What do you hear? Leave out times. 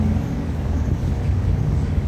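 Steady low rumble of running machines in a coin laundromat. A few sharp clicks are heard as wet laundry is pulled out of a stainless front-loading washer's drum.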